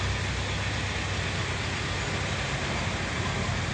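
Steady low hum and rumble inside a 71-605A tram car standing still, with street traffic noise coming through.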